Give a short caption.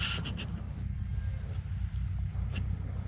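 Outdoor field ambience: a steady low rumble of wind on the microphone.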